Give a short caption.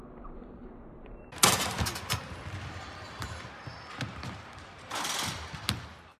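A basketball bouncing on a hardwood gym floor: a series of sharp bounces and thuds.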